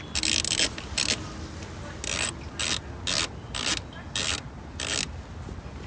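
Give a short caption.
Ratchet wrench clicking in short runs as bolts are loosened.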